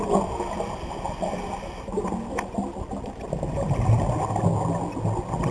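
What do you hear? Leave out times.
Muffled underwater noise picked up by a camera in a waterproof housing: a steady low rush of water.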